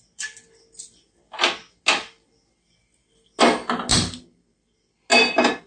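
Cookware knocking and clattering as it is handled, with a saucepan being set on the stove: a string of short knocks, the loudest a pair about three and a half to four seconds in.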